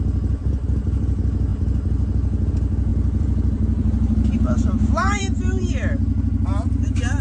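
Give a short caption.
Side-by-side UTV engine running steadily with a low drone as the machine rolls along a rough dirt trail.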